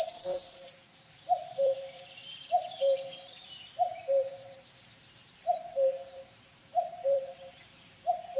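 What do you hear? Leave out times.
Songbirds singing in fast, high, repeated phrases over a low hum.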